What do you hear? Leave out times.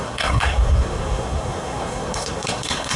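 Light clicks and taps of kitchen utensils being handled.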